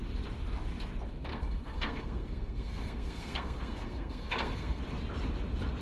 4 channel contact microphone recording of a soccer field safety net. Irregular impact of the wind moves the net and it's support poles, resulting in rustling and metallic sounds. Recorded with ZOOM H5.
22 April, 16:20